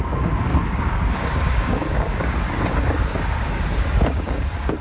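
Steady road noise from a moving car, with wind buffeting the phone's microphone.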